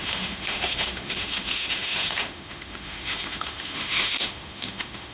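Paper banknotes rustling and flicking as hands leaf through and sort a stack of US dollar bills, with many small crisp clicks. One sharp, loud snap of paper comes a little after four seconds in.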